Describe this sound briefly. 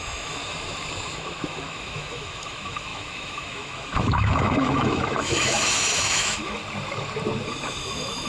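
Scuba divers breathing through regulators underwater.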